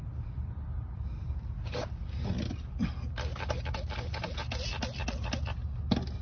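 Scraping and rustling handling noise over a steady low rumble: quick clicks and scrapes start about one and a half seconds in, come thickest in the middle and end with one sharper click near the end.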